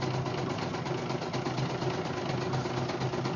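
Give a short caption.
CNY portable home embroidery machine stitching out a design.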